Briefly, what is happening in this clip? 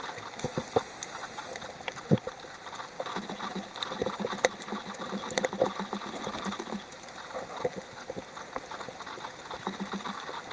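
Underwater sound picked up by a camera on a coral reef: a steady wash of water with scattered clicks and crackles and soft bubbling and gurgling.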